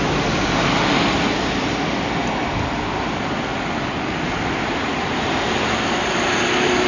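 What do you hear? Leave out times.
Passing city road traffic, steady tyre and engine noise.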